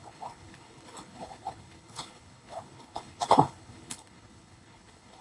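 Scattered light clicks and taps of a computer mouse at a desk, irregular, with one sharper click about three seconds in.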